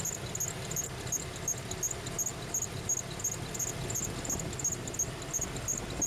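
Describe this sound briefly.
1995 Ford Flareside pickup's engine idling.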